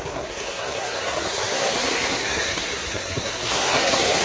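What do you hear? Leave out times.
Small waves breaking and washing up a sandy beach, with wind buffeting the microphone.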